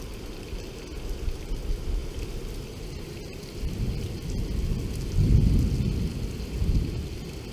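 Thunder rumbling over steady heavy rain. The rumble sets in about halfway through and comes in swells, loudest about five and a half seconds in.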